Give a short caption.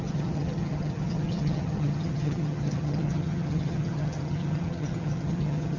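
Quail deep-frying in a kadai of hot oil, the oil bubbling and sizzling steadily, over a constant low hum.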